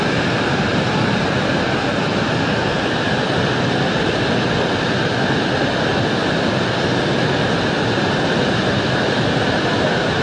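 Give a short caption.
Steady rushing of a river in violent flood, a fast muddy torrent carrying debris.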